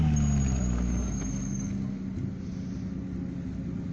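Suzuki Vitara 4x4's engine revving as it drives through a muddy forest rut, the revs falling away over the first second or two and settling into steady, lower running.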